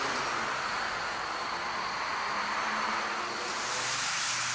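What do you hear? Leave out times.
A car engine running, its pitch drifting slowly up and down.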